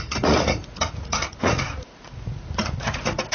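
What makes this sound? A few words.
metal tools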